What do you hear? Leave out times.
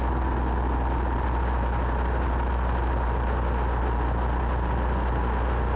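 Middleweight superbike race motorcycle engine running hard at high revs under heavy wind rush.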